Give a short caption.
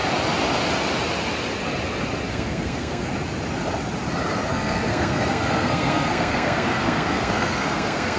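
Surf breaking and washing up a sandy beach, a steady rushing that swells and eases.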